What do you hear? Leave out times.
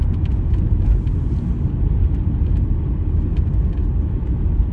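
Steady low rumble of a car's engine and tyres, heard from inside the cabin while driving at town speed.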